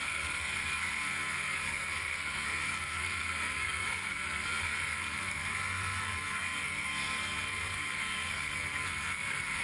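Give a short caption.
Gyrobee gyroplane in flight: its engine drones steadily, with wind rushing over the microphone. The engine's pitch shifts slightly a couple of times.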